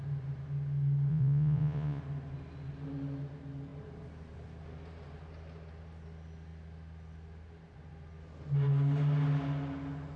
Rue de Laeken, Brussel, Belgium - Deconstruction site and bells
Chantier, cloches à midi.
Tech Note : Sony PCM-D100 wide position from a window at the 2nd floor.
Région de Bruxelles-Capitale - Brussels Hoofdstedelijk Gewest, België / Belgique / Belgien